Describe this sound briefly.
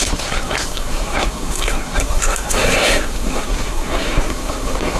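Close-up eating sounds of cooked whelks: chewing and biting, with many short, irregular clicks from the shells and the toothpick picking out the meat.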